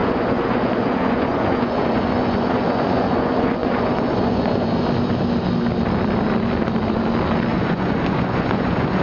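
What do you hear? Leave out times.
F450 quadcopter's four motors and propellers buzzing steadily, heard up close from the camera on the craft.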